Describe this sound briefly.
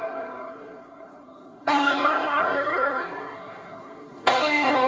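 Church bells from an eight-bell concerto in C cast by Luigi Cavadini, rung by hand with the bells swinging on their wheels. About ten single strokes come one after another, each a different bell ringing out and dying away.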